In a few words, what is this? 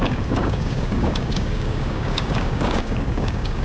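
bicycle bell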